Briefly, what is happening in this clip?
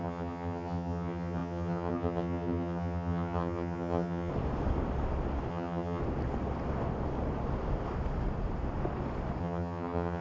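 Steady wind noise on the microphone over waves and surf, with boat engines running underneath.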